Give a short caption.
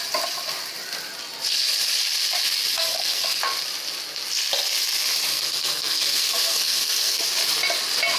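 Oil tempering with seeds and dried red chillies sizzling in a pan on a gas stove.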